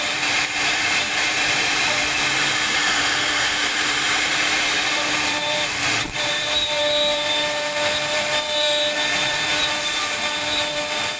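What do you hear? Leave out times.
CNC router spindle carving a relief pattern into a wooden panel, the bit cutting steadily: a constant whine over the hiss of wood being cut.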